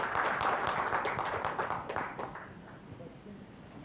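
Audience applauding; the clapping thins out and stops about two and a half seconds in.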